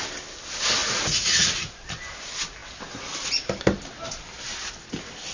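Hands scattering and spreading flour over a wooden kneading board make a soft, dry rustling, loudest about half a second in. This is followed by a couple of light knocks as an aluminium pot of bread dough is lifted and tipped over the board.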